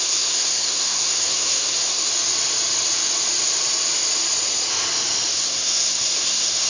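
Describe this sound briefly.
Citizen Cincom B16E CNC sliding-headstock lathe machining a brass part.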